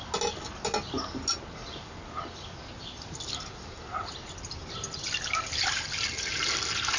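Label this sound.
brush scrubbing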